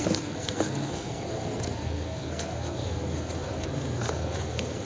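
Light clicks and taps of a cat biting and pawing at a plastic toy strip, a few near the start and one about a second in, over a steady low hum.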